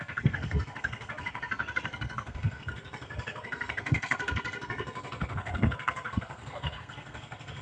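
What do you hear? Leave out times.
A motor engine running steadily, with irregular low thumps throughout.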